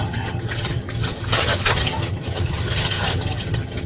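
A foil trading-card pack wrapper crinkling as it is torn open and the cards handled, with a couple of sharper crackles about one and a half seconds in and a soft knock shortly after, over a steady low hum.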